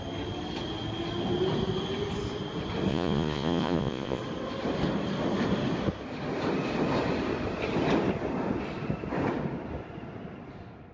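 Metro train pulling out along the platform: its motor whine rises in pitch and settles, then wheels clatter irregularly over the rails as it goes. The sound fades out near the end.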